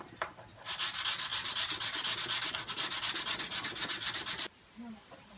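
Hand sanding of a small round shell: quick, even back-and-forth rubbing strokes that start about half a second in and stop abruptly near the end.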